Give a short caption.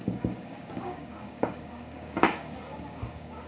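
Light taps and soft knocks on a wooden worktable while gumpaste is dusted with a cornstarch pouch and rolled thin with a rolling pin.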